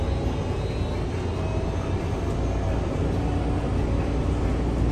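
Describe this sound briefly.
Steady low rumble of a moving vehicle, running evenly with no breaks.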